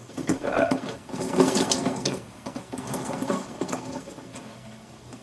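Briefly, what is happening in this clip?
Water splattering into a sink from a cheesecloth bundle of soaked, leached acorn meal as it is twisted and wrung out. The water comes in uneven splashes.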